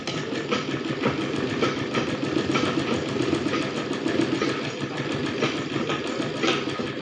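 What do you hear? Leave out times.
Sewing machine running steadily, starting abruptly, with a fast clatter of the needle mechanism as it stitches bias piping onto the ruffled edge of a frock.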